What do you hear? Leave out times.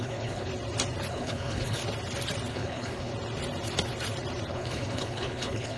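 A steady machine hum with faint crackles and ticks from the frying pan.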